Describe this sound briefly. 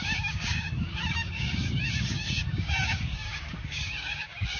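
A large flock of white cockatoos (corellas) calling together, a dense, continuous chorus of harsh screeches, with wind rumbling on the microphone.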